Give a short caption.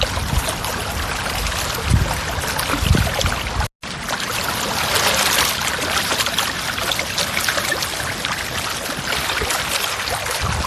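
Hands digging and squelching through wet black tidal mud.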